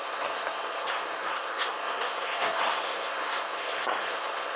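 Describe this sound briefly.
Fabric of a hanging bustier burning in small flames, with irregular crackles and ticks over a steady hiss.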